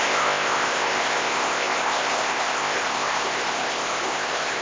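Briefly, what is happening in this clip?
Waterfall: many curtains of water falling down a cliff into a pool, giving a steady, unbroken rushing.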